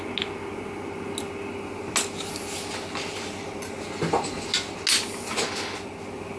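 A handful of small clicks and taps from soldering tools being handled at the workbench, the loudest a sharp tap a little past the middle, over a steady faint hum.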